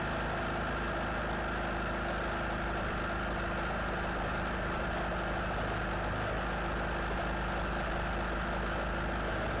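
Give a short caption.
Steady engine and road noise of a vehicle cruising at motorway speed, its pitch holding constant throughout.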